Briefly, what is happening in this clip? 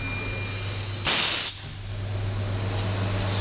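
Vittoria 1600 automatic turret winding machine working through its cycle.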